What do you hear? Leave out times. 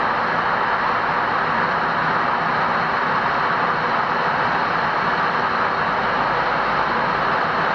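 Steady road and tyre noise of a car driving through a road tunnel, heard inside the cabin.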